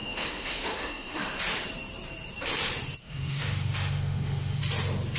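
Soft grass broom sweeping a tiled floor, faint short brushing strokes about one or two a second, over a steady thin high-pitched whine.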